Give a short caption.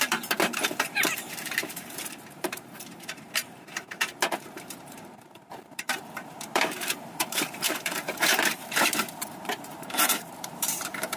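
Sheet-metal panels and parts of an air conditioner clanking and rattling as it is pulled apart by hand: irregular metallic knocks and clatter.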